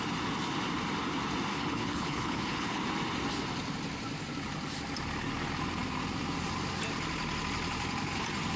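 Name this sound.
backhoe loader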